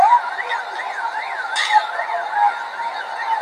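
A police siren in a fast yelp, rising and falling about three times a second. Short rising cries come near the start, and a single sharp crack sounds nearly two seconds in.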